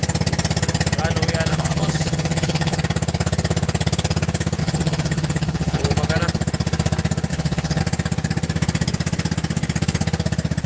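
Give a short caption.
Small engine of an outrigger pumpboat running steadily, a rapid, even pulsing with a strong low throb. Faint voices are heard under it now and then.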